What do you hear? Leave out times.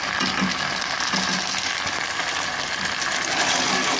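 Noodles and fried tempering sizzling steadily in a hot pan, with a few faint light clicks.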